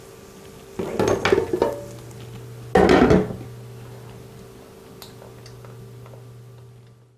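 Kitchen tongs clattering against an electric frying pan about half a second in, then a loud clank about two and a half seconds in as its glass lid is set on the pan. A faint steady hum runs underneath and stops near the end.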